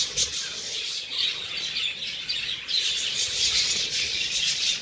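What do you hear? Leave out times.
Budgerigars chattering steadily, over wing-flapping and splashing as a budgie bathes in a small dish of water.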